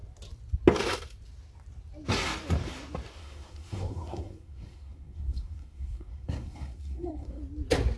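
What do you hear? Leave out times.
Shovel and trowel working wet mortar.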